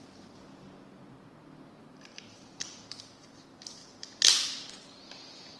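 Hands handling small items on a tabletop: a few light clicks and ticks, then a short, loud rustle about four seconds in that fades within half a second.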